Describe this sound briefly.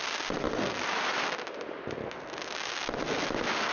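Pyrogenie 'Fächerbatterie Crackling' fan-shaped firework cake firing crackling-star volleys.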